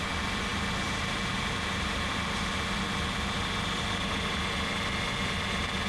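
Bobcat mini excavator's diesel engine running steadily at an even pitch and level while the machine slews and works its boom.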